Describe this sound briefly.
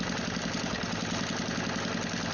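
A few light handling clicks.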